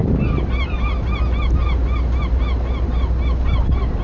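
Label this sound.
bird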